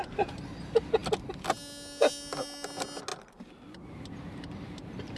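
Faulty electrics in a 1997 Ford Galaxy: a steady electrical hum and a string of clicks as the dashboard switches are worked. From about two thirds of the way in, a small electric motor runs, rising and falling in pitch, as the windscreen wipers come on by themselves.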